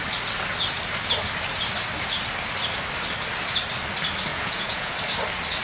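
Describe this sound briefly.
Small birds chirping continuously: a rapid series of short, high, downward-sliding chirps over a steady outdoor background hiss.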